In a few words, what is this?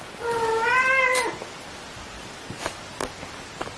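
kitten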